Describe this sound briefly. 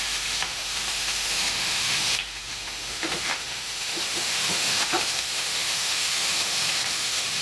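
Seasoned chunks of filet mignon searing in smoking-hot oil in a frying pan: a steady, loud sizzle with occasional sharp pops and crackles.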